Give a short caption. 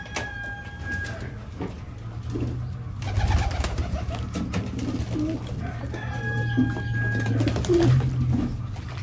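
Pigeons cooing, low repeated coos throughout.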